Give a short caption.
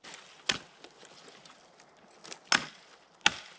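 Hatchet chopping a dead, dry branch: five sharp wooden strikes.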